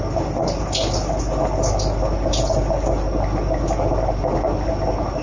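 Marinade draining from pickled onions into a kitchen sink: liquid trickling and dripping, with a few short sharp splashes or clinks about a half, two and a half and three and a half seconds in.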